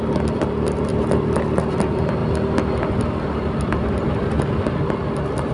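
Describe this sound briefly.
Motor scooter's small engine running steadily under way, a low hum mixed with road and wind noise and scattered light clicks.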